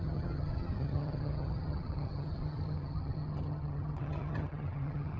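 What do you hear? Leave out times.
A Cobra low-floor electric tram rolling into the stop and slowing to a halt.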